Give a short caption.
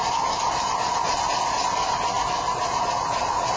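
Powerball gyroscopic wrist exerciser spinning at high speed, close to 9,900 rpm: a steady whirring whine over a hiss, held up by circular wrist motions.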